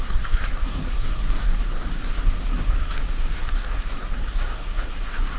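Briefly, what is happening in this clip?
Choppy lake water splashing irregularly against the hull of a moving canoe, right beside the microphone, over a constant low rumble.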